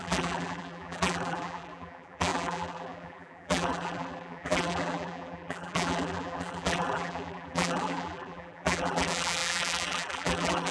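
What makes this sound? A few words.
firework cake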